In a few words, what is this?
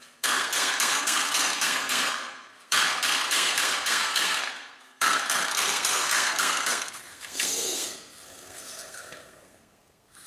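hammer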